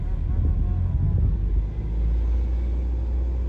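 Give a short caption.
A car driving, heard from inside the moving car as a steady low rumble of engine and road.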